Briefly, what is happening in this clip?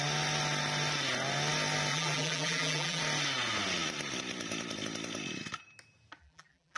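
Echo 22 cc two-stroke brush-cutter engine idling.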